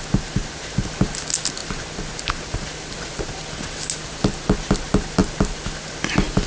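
An oil pastel crayon dabbed and stroked on paper in short strokes: a string of light, irregular taps and scratchy clicks, with a couple of sharper clicks.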